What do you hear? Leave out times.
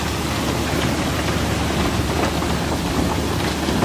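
River rock and crushed coal sliding and tumbling off a barge's cargo pile in a continuous stream, a dense, steady rattle of many stones. A steady low hum runs underneath.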